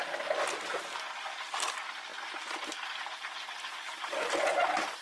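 Hot frying oil sizzling and crackling steadily, with scattered sharp pops and a louder swell near the end.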